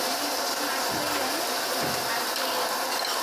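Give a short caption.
Stir-frying in a steel wok: a metal ladle scrapes and clacks against the pan over the steady hiss of meat and garlic sizzling in hot oil.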